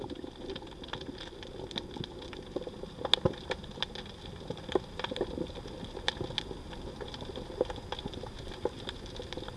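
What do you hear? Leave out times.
Underwater reef ambience: a dense, irregular crackle of small clicks and pops, with a faint steady whine beneath.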